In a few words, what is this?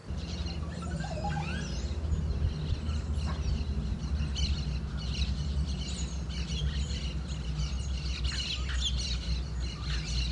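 birds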